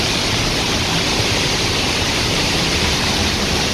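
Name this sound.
waterfall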